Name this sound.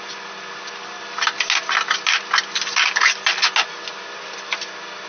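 plastic bins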